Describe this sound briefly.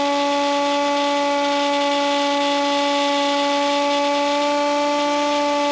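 Steady drone of a Hawk Sky model plane's electric motor and propeller under power: one pitch with overtones, holding nearly level and sagging very slightly, over a faint hiss.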